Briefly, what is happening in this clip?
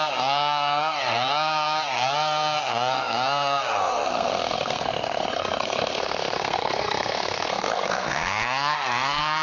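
Gasoline chainsaw cutting through a log at full throttle.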